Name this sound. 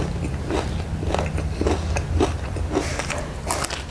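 chewing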